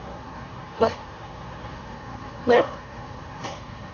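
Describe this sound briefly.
A small puppy barking.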